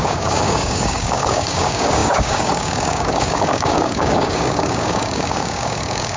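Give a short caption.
Fat-bike tyres rolling over a sandy, pine-needle-strewn forest trail.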